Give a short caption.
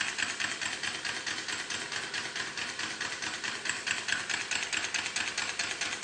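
Homemade single-cylinder steam engine, built from sewing machine parts, running fast with a rapid, even chuffing tick and a steady hiss.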